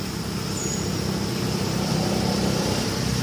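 Steady high-pitched insect drone, such as crickets or cicadas, over a low rumble that grows louder toward the end, with a brief high chirp about half a second in.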